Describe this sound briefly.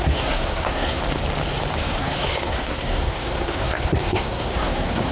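Light rain: a steady hiss with a few louder single drops landing close by, over a low steady rumble.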